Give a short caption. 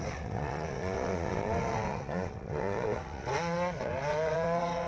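Dirt bike engine revving hard as it climbs a steep sand hill. Its pitch rises and falls several times as the throttle is worked.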